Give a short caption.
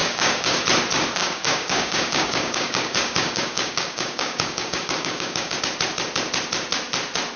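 Three-phase Tesla coil firing.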